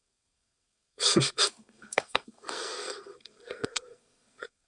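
Broken-up audio of a video call whose connection is dropping: about a second of dead silence, then choppy bursts of hiss and sharp clicks for a few seconds before it goes quiet again.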